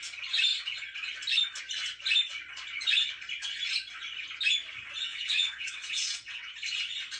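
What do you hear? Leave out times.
Pet budgerigars chattering: a continuous warble full of short sharp chirps and squawks.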